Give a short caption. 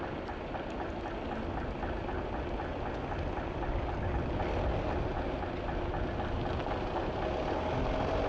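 Traffic on a snow-covered city street: a steady rumble of cars.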